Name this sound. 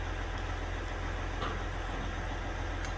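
truck engine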